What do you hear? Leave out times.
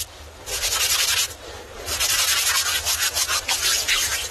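Hands scrubbed together with a handful of snow, a rapid rubbing scrape in several bouts with short pauses between.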